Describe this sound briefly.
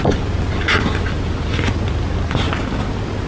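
Pages of a softcover album photobook being turned and handled by hand: a scattering of short paper flicks and rustles.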